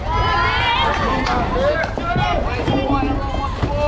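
Several voices calling and shouting at once, high-pitched and overlapping like children's voices, with a sharp knock about one and a half seconds in.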